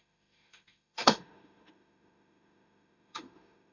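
Computer keyboard keystrokes, heard as separate clicks: a few soft taps, one much louder clack a little over a second in, and another click near the end.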